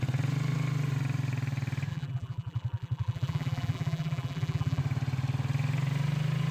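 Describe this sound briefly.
Motorcycle engine of a sidecar tricycle running under way, heard from inside the sidecar.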